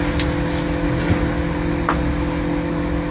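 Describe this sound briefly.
Steady background hum under a few light clicks and taps from workers handling a split-rim truck tire.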